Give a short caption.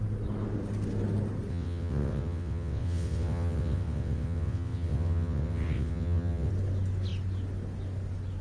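A distant engine droning.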